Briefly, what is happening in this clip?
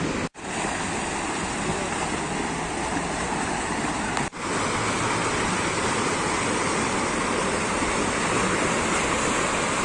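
Steady rushing of sea surf washing over shoreline rocks, mixed with wind.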